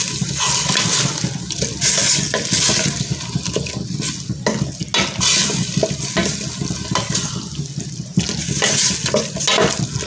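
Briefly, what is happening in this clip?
Wooden spoon stirring and scraping chopped onion, tomato and garlic frying in oil in a stainless steel pot, over a faint sizzle.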